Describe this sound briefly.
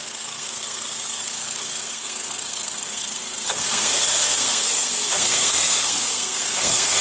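Toyota Camry's 2AZ-FE 2.4-litre four-cylinder engine idling.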